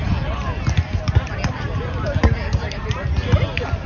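Volleyball being struck by hands in play: a few sharp thumps, the loudest about two and a half seconds in.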